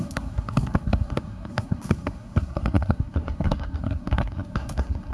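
Wind buffeting the microphone on an open ship's deck: a low rumble with dense, irregular crackles and pops that cut off abruptly near the end.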